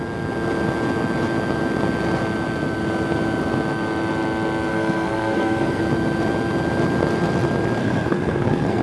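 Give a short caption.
Onboard sound of a radio-controlled 3D aerobatic plane in flight: the motor and propeller whine steadily over wind rushing across the microphone.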